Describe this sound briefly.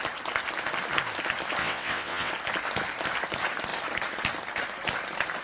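A large audience applauding.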